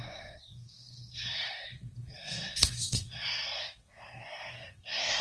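A person breathing hard close to the microphone, one noisy breath about every second, laboured because of breathing problems. A couple of sharp clicks come about three seconds in.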